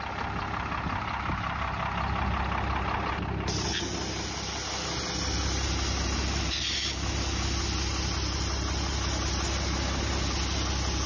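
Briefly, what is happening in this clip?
Pressure washer running.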